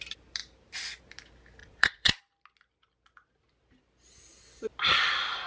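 Two sharp pops about two seconds in, then later a click followed by a loud fizzing hiss under a second long: carbonated soda cans being cracked open.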